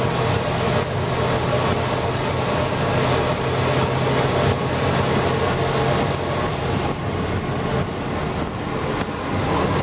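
Road and engine noise inside a moving car's cabin: a steady low drone over a wide rush, easing a little about six and a half seconds in.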